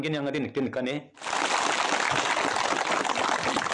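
A man speaking, cut off about one and a half seconds in by a crowd clapping, which starts suddenly and carries on steadily.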